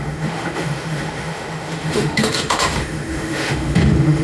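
Small hard clicks and clacks of an OO-gauge model locomotive being handled on its track: a quick cluster of clicks about two and a half seconds in and one sharp click near the end, over a steady low hum.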